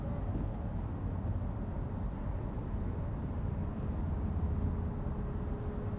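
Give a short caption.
City street traffic: a steady wash of engine and tyre noise from passing and idling vehicles.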